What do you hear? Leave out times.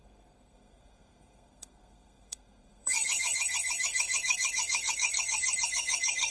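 AWOW smart security hub's built-in alarm siren set off from its key fob remote.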